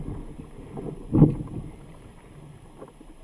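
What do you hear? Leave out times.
Muffled water sloshing against a plastic kayak hull.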